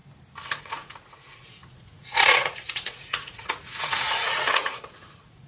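A glossy magazine page being turned by hand: the paper crackles sharply about two seconds in, then rustles for about a second as the sheet comes over and is laid flat.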